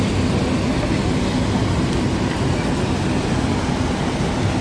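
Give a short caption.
Steady low rumble of a moving vehicle heard from inside its cabin, with a faint steady hum.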